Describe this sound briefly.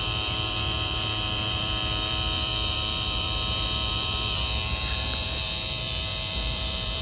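Tattoo machine running steadily as the needle works into skin, a constant electric buzz.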